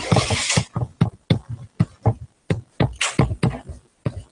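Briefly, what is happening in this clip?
A stylus writing on a tablet.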